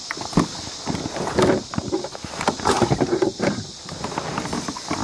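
Irregular knocks, clicks and rattles of handling on a plastic fishing kayak, with the camera mount being jostled, over a steady high-pitched insect drone.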